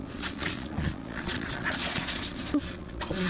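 Soft, irregular rubbing and scraping of a paintbrush working annatto dye onto paper, with a single sharp tap just under two and a half seconds in.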